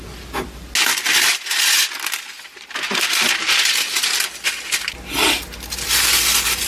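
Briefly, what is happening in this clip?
Kitchen knife dicing ham on a wooden cutting board.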